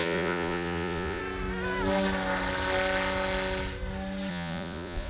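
GooSky S2 200-size RC helicopter's direct-drive brushless motors and rotors whining steadily as it climbs away, faint and fading. The pitch bends briefly about two seconds in.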